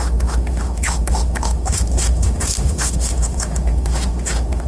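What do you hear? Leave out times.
Prairie dog biting and chewing a slice of raw white radish: a continuous run of small, crisp crunches, over a steady low hum.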